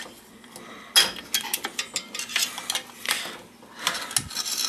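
Light, scattered metallic clicks and clinks of a Y-shaped hex wrench working the cable clamp bolt on a bicycle front derailleur, loosening it to free the old shift cable.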